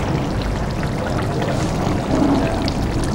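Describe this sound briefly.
A pan of fish and mango curry simmering on a gas stove, giving a steady bubbling hiss.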